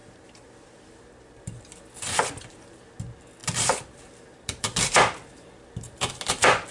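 Kitchen knife cutting an onion into chunks on a plastic cutting board: a series of sharp cuts, about one a second, starting about one and a half seconds in.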